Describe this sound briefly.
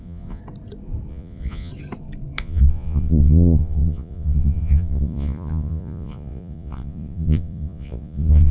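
Loud, even rush of wind and water noise on the microphone as a bass boat runs across the lake under its outboard.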